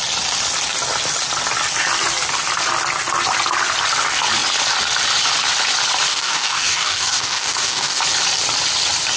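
Breaded chicken breast shallow-frying in hot oil in a pan: a steady sizzle and crackle. It grows louder for a few seconds after the chicken is turned over with tongs, with a few sharp clicks from the tongs.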